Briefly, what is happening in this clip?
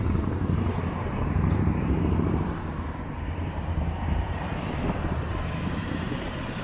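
Road traffic going by.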